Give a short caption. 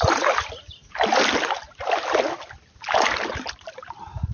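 Feet wading through shallow lake water.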